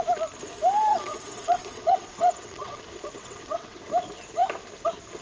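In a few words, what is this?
animal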